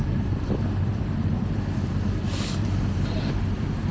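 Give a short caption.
Canal tour boat's engine running at a steady cruise, a constant low hum.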